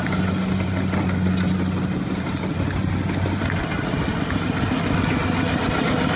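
Kubota RT120 single-cylinder diesel engine of a two-wheel walking tractor idling steadily.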